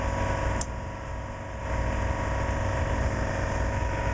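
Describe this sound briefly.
A machine running with a steady hum and whine.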